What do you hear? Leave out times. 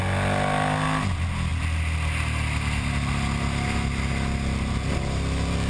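KTM Super Duke's V-twin engine running hard on track, its pitch climbing under acceleration, breaking sharply at gear changes and winding down as the throttle is closed for corners, heard from the bike itself over the rush of wind.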